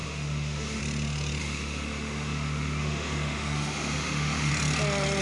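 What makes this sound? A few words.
truck engine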